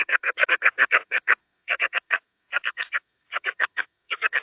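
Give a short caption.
Kingfisher nestling calling.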